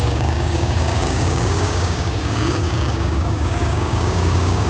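Super stock demolition derby cars' engines running and revving together, a loud steady rumble whose pitch rises and falls as the drivers work the throttle.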